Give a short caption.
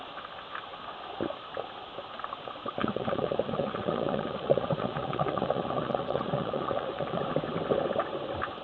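Scuba diver breathing through a regulator underwater.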